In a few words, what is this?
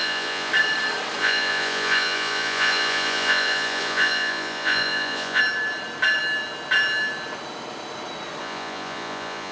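train bell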